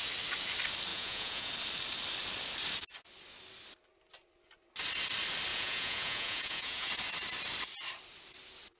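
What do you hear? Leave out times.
Plasma cutter cutting through steel angle iron and plate.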